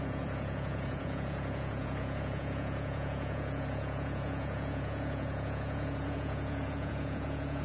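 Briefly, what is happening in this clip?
Massey Ferguson 135 tractor engine running steadily under way, heard close from the driver's seat, with no change in engine speed.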